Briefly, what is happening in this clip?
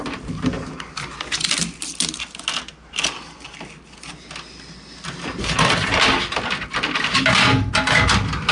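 Clicks, snips and rustling of hand work on electrical cable being cut to length. The sounds are irregular and come in busier spells.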